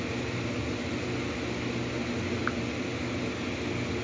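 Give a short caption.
A steady mechanical hum with several held low tones, like a fan or air conditioner running.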